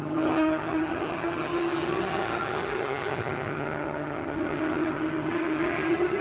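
Sports car engine running at fairly steady revs, its pitch drifting slowly up and down.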